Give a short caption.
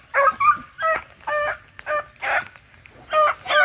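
Rabbit beagles giving voice on a track.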